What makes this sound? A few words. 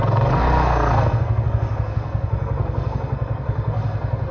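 motorcycle engine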